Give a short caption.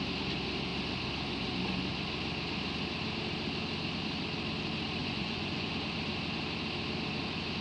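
Kobelco Yutani crawler excavator's diesel engine running steadily while its hydraulic boom works.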